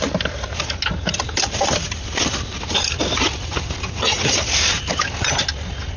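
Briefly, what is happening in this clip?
Scattered light clicks, taps and rubbing from a serpentine belt and tools being handled against the engine's pulleys and brackets, with clothing brushing close to the microphone, at an irregular pace.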